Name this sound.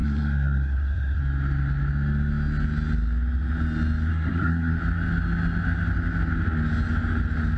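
snowmobile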